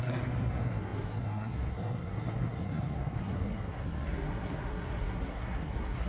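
Steady low rumble of road traffic, with the constant hiss of an outdoor field recording.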